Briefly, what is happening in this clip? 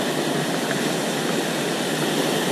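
Sea surf breaking and washing over rocks, a steady rushing.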